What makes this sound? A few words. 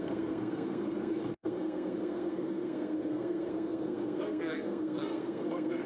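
propane forge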